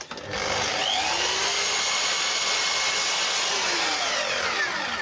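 Mitre saw starting up, its motor rising to full speed, then running steadily while the blade cuts a mitre in a strip of tulipwood beading. Near the end it is switched off and winds down with a falling whine.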